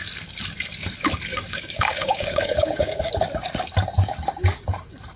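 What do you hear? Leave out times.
Water poured from a narrow-necked jug into a small teapot: a splashing trickle that settles into a steady filling tone as the pot fills.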